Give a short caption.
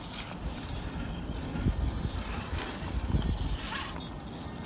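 Stock Gmade Komodo RC crawler creeping down bare rock, its small electric motor and gears running as the tyres scrabble over the stone, under an uneven low rumble.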